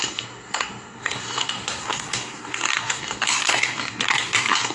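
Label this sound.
plastic bag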